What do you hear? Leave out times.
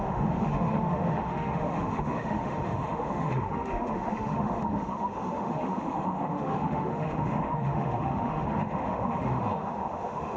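Muffled underwater sound through a camera housing: a steady rush of water.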